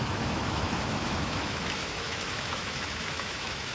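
Fountain water falling in thin streams and drops from an upper bowl and splashing into the basin below: a steady, even patter of splashing.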